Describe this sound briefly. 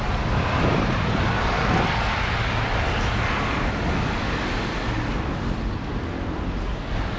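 City street traffic.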